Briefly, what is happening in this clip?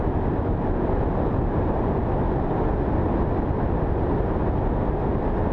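Steady road noise of a vehicle driving at highway speed: an even rumble of tyres on asphalt and wind, unbroken throughout.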